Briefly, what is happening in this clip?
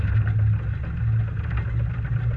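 A 1998 Toyota 4Runner driving slowly over a dirt track, heard from a roof-mounted camera: a steady low engine and wind rumble, with a few short knocks.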